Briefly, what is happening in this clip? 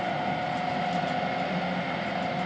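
John Deere 8RX four-track tractor driving past while pulling a planter: steady engine and track noise with a steady hum.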